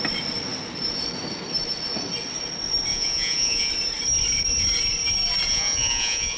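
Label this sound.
train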